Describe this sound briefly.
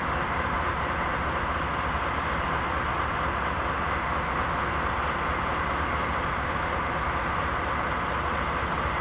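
A JR DD51 diesel-hydraulic locomotive's two V12 diesel engines idling steadily while it stands still.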